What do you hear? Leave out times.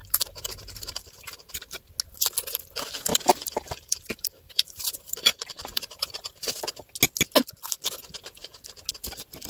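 Eating a salad: a fork clicking and scraping against the plate in scattered sharp clicks, with chewing.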